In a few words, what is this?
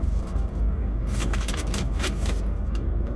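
paper bag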